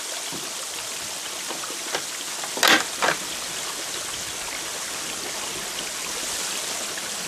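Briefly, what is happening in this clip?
Steady trickling of water from a small garden-pond waterfall.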